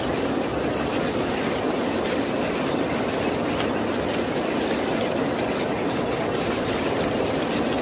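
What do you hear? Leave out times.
Steady rain, an even hiss.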